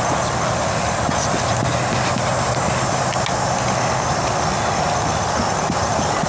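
Steady outdoor background hiss with a few scattered soft knocks and one sharp click about three and a half seconds in.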